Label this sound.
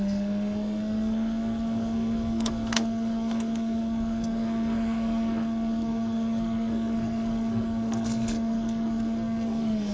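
hot air station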